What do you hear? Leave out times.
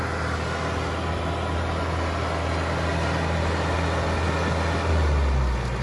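Kubota M9000 tractor's four-cylinder diesel engine idling steadily.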